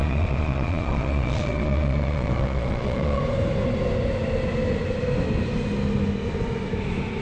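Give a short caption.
Tokyo Metro Hibiya Line subway train running between stations, heard from inside the car: a steady rumble of wheels on rail.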